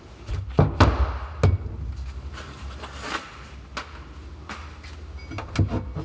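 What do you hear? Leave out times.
An abrasive scouring pad scrubbed quickly back and forth over a wet steel axe head, taking off the black coating left by electrolytic rust removal.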